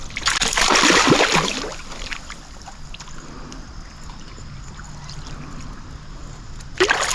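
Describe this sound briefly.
Stream water trickling and splashing.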